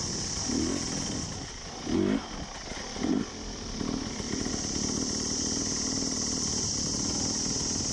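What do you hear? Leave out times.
Dirt bike engine revving up and down while riding slowly over a bush trail.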